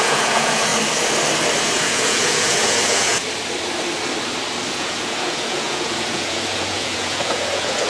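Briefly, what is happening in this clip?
N gauge model steam locomotive running along the track: a steady rushing hiss of its motor and wheels on the rails, which jumps in level abruptly a few times.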